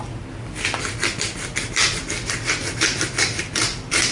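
A small spice jar of ground black pepper being shaken over raw pork ribs, a quick rattling hiss about three to four shakes a second, starting about half a second in.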